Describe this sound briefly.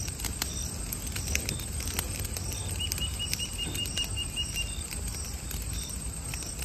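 Outdoor field ambience.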